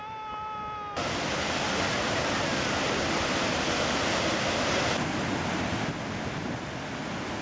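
Gullfoss waterfall: the steady rush of a large waterfall, cutting in abruptly about a second in and running until just before the end. Before it, a brief held pitched note sounds for about a second.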